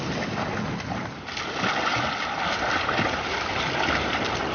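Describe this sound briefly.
Seawater splashing and churning as a swimmer thrashes his arms in the waves.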